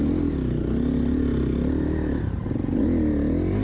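KTM EXC 350's four-stroke single-cylinder engine under load, its pitch rising and falling as the throttle is worked on a climb.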